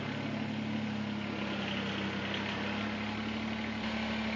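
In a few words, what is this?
tractor engine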